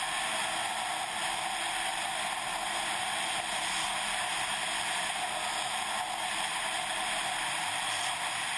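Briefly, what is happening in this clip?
Snowmobile running steadily at trail speed, engine and track noise mixed with wind rushing over the helmet-mounted microphone.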